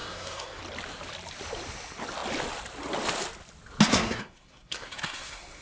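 Rustling and crunching of dry grass and brush underfoot as he moves along the bank, with one sharp knock about three and a half seconds in, near the bucket.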